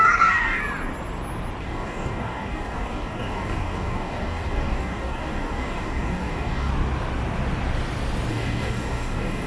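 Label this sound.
traffic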